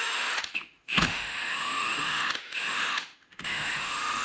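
Milwaukee Fuel cordless impact wrench running in short bursts of about a second each, its whir rising in pitch as it spins out bolts on the NP435 transmission's top cover.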